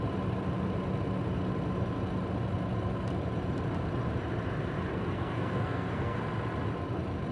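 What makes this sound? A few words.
truck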